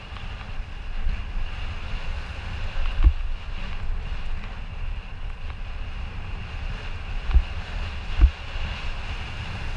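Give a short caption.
Wind rushing over the on-board camera's microphone as a Santa Cruz Nomad mountain bike descends a dirt singletrack at speed, with a steady rumble from the tyres and frame over the rough ground. Several sharp knocks stand out.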